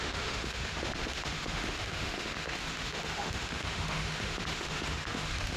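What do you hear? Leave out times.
Rain falling steadily, with many separate drops ticking.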